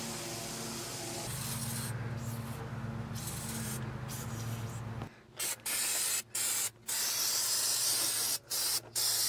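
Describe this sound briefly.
Aerosol can sprayed onto a seized carburetor choke to free it up.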